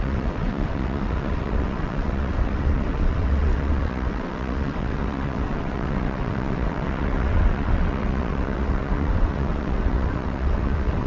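Steady background noise: an even hiss with an uneven low rumble underneath, no distinct events.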